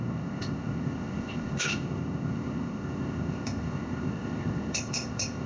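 A single sharp click about one and a half seconds in, then three quick clicks near the end, with a few fainter ticks between, over a steady low hum.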